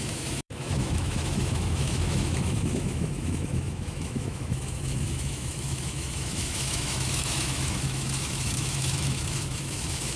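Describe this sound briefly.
Heavy rain and wet-road noise heard from inside a moving car in traffic.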